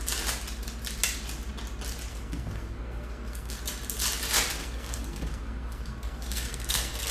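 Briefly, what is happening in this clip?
Foil 2021-22 Panini Elite Basketball pack wrappers being torn open and crinkled by hand, in short irregular bursts, with cards handled in between. Under it runs a steady low hum.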